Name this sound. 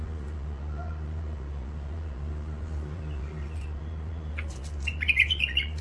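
bulbul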